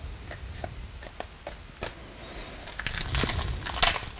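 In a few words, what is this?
foil wrapper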